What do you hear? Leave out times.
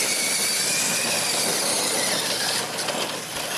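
Two radio-controlled monster trucks racing over dirt, their electric motors and gears whining, the pitch rising and falling with the throttle.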